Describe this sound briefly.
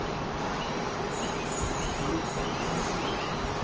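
Forest ambience: a steady hum of insects, with a bird giving quick runs of short rising notes and thin high chirps from another bird.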